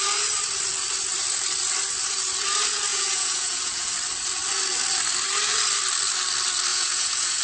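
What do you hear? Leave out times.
Small handheld electric grinder running steadily with an abrasive disc worked against a tubular metal luggage rack, taking off rust. A steady motor whine, its pitch wavering slightly as the disc bears on the metal, over a constant hiss of grinding.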